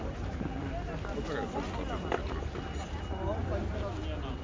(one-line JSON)
{"title": "Old open market, Bałuty, Łódź, Poland", "date": "2012-04-06 13:45:00", "description": "binaural walk-through of the old open market in Baluty. Made during a sound workshop organized by the Museum Sztuki of Lodz.", "latitude": "51.79", "longitude": "19.45", "altitude": "206", "timezone": "Europe/Warsaw"}